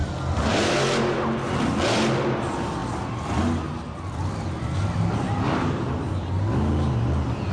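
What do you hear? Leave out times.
Monster truck engines, supercharged V8s, revving hard. The pitch climbs and drops several times as the trucks accelerate and lift off the throttle.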